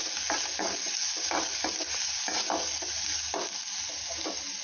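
Chopped small onions, green chillies and curry leaves sizzling in hot oil in a kadai. A steel spoon scrapes and taps against the pan about twice a second as they are stirred.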